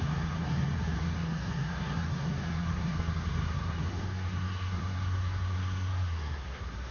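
Volvo Penta KAD300 six-cylinder diesel sterndrive engine running steadily under a full-throttle pull, held at about 3,000 RPM. About six seconds in it is throttled back and the engine note falls. The port engine reaches the same 3,000 RPM as the starboard one, a sign that neither engine is weak.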